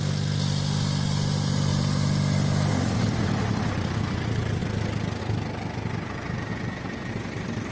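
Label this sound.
tractor engine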